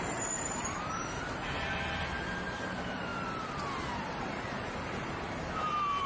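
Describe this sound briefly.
Emergency-vehicle sirens sounding in changing patterns: a slow falling wail.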